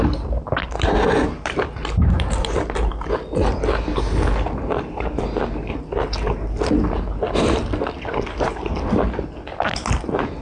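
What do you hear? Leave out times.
Eating roast chicken and lettuce leaves with the hands: repeated crunching, biting and chewing, with the meat being torn from the bird.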